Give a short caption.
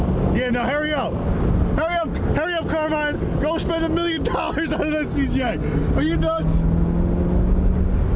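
Cabin sound of a C6 Corvette Z06's 7.0-litre V8 under hard acceleration.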